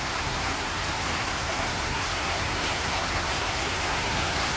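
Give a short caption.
Water jets of a fountain splashing back down into the pool: a steady rush of falling water.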